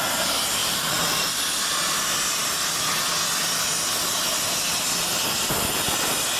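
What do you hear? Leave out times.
High-power CNC plasma torch cutting 25 mm carbon steel plate: a soft hiss.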